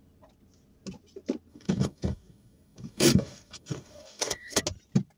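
Irregular clicks, knocks and rustles inside a stationary car, loudest in a short rustling scrape about three seconds in, then a few sharp clicks.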